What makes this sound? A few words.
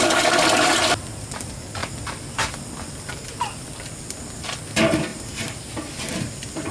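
water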